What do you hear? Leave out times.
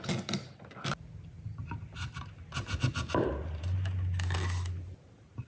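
Wood knocking and scraping against wood as a tenoned brace is handled and fitted to a mortised post.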